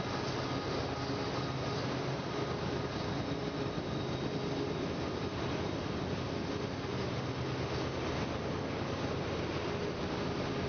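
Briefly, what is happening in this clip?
Canadian Pacific freight train.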